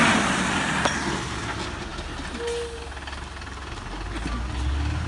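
Diesel engine of a loaded Hyundai HD260 dump truck running, its low rumble dipping a little midway and swelling again in the last second and a half.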